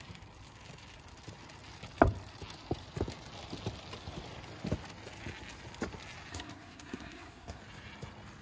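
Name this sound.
wheelchair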